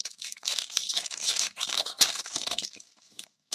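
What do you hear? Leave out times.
Shiny foil wrapper of a football trading-card pack crinkling and tearing as it is ripped open by hand and the cards are pulled out.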